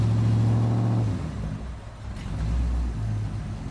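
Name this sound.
RC vehicle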